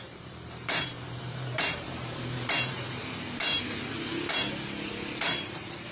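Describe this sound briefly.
Hand hammer forging red-hot steel on a heavy steel anvil block.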